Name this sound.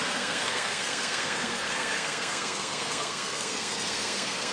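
thunderstorm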